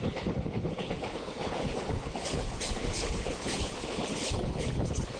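Passenger train running along the track, heard from inside the coach at a barred window: a steady rumble of wheels on rails with wind rush, joined about halfway through by a run of sharp clacks and rattles.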